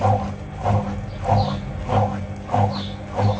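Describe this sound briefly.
Samsung front-loading washing machine's drum turning with the door open.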